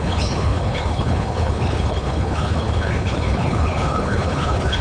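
Birds calling from the surrounding trees: several short chirps and a thin whistled note in the second half, over a faint, steady low rumble of outdoor background noise.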